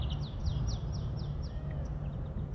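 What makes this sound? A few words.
songbird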